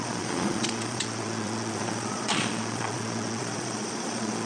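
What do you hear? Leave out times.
Seibu 6000-series electric train standing at the platform before departure.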